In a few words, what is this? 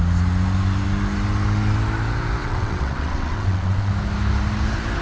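jet engine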